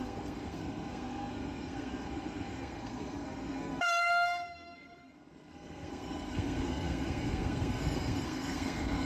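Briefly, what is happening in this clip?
TGV Duplex Dasye high-speed double unit running into a station.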